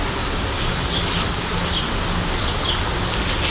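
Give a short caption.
Outdoor background noise: a steady low rumble and faint hum.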